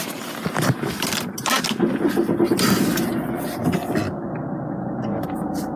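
A few sharp clicks and a key rattle in the first two seconds, then the steady low hum of the Volvo 2.4 D5 five-cylinder turbo-diesel idling, heard from inside the cabin.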